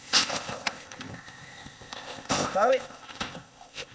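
A shovel scrapes into a pile of sand and cement about a third of a second in, followed by softer scrapes. About two and a half seconds in, a horse whinnies once, briefly.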